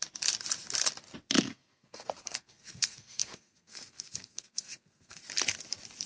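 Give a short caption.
Foil wrapper of a Panini Prizm football card pack being torn open and crinkled, in several bursts of crackling with short pauses between.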